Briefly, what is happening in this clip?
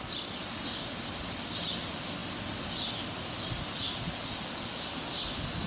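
Outdoor garden ambience.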